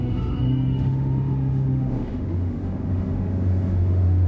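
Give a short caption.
Scania DC9 nine-litre six-cylinder diesel of a Scania K94UB bus, heard from inside the cabin as the bus drives.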